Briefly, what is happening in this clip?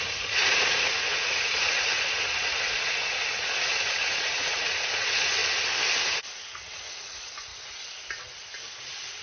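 Food sizzling as it fries in hot fat.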